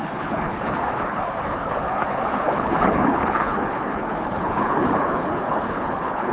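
Steady wind buffeting the microphone of a GoPro action camera, mixed with small waves washing over a coral-rubble beach.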